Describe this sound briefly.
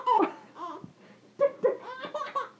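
A three-month-old baby girl laughing in short repeated bursts, mixed with a woman's laughter.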